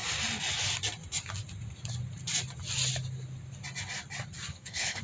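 Felt-tip marker rubbing back and forth on paper as a patch is coloured in solid green: faint, irregular scratchy strokes.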